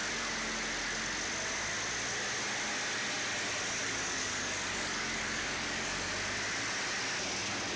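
Elho Rotor Cutter 1500 bale shredder running steadily and loudly as it chops a round bale of silage, with a low machine hum under a dense, even noise of material being shredded.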